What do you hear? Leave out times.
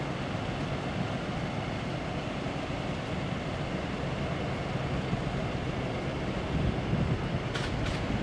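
Cars and motor scooters idling in street traffic, with a steady low engine hum.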